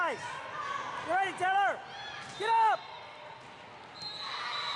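Several short shouted calls from girls' voices in quick succession during a volleyball rally, each rising and falling in pitch, over gym echo.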